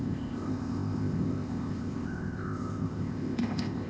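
Car engine idling, a steady low hum heard inside the cabin, with two light clicks near the end.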